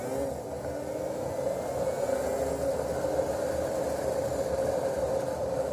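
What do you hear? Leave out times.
Car on the move.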